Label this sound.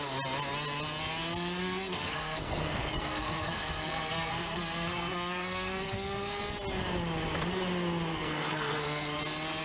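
kart engine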